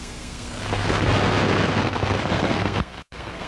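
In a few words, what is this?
rumbling noise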